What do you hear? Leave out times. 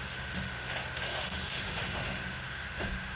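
Compact excavator's diesel engine running steadily while its bucket tears into a mobile home, with irregular cracks and crunches of splintering wood and crushed wall panels.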